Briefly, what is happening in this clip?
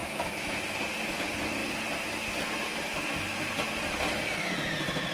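Ninja Professional food processor running on its grating disc, shredding a block of cheese pushed down the feed chute.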